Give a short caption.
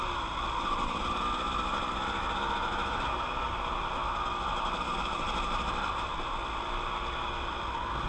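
Dirt bike engine running at a steady pace while the bike is ridden, with wind noise over the helmet camera mixed in.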